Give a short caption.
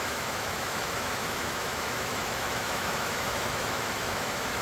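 Steady rain falling through a pecan orchard's trees onto the grass, an even hiss that never lets up.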